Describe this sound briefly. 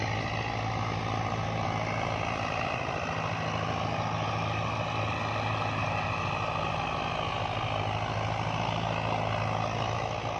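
A tractor's diesel engine running steadily under heavy load while pulling three disc harrows hitched in series through loose soil.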